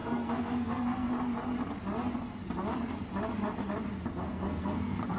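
Supercar engine running at a steady, held pitch, which wavers a little from about one and a half seconds in.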